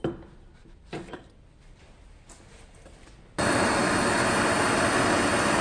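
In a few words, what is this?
propane torch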